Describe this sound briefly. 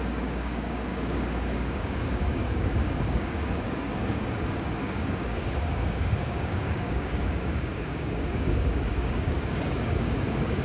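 Steady rushing noise of car wash machinery.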